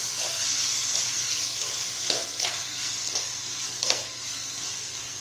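Chopped ridge gourd and tomatoes sizzling in oil in a metal kadai while being stirred and sautéed, the spoon scraping against the pan every second or so.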